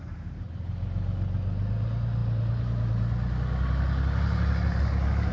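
Nissan Patrol four-wheel drive's engine running at low revs as it crawls along a rough track, growing louder over the first two seconds and then holding steady.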